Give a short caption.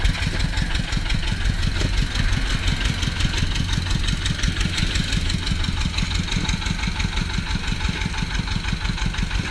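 A stationary engine running steadily with an even, low, repeating thump, driving the sugarcane crusher.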